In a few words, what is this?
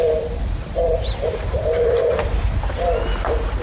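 dove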